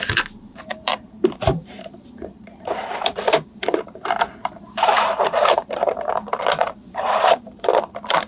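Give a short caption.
Small magnetic balls clicking and clattering against each other as strips of them are set in place.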